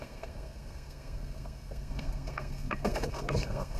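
A few light, sharp clicks over a steady low hum, with a short rustle at the start.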